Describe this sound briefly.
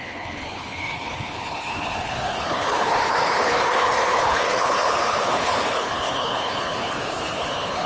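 Corded electric drill running as it bores into a palm trunk.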